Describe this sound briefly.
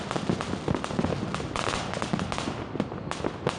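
Strings of firecrackers going off on the pavement in a dense, unbroken rattle of sharp cracks.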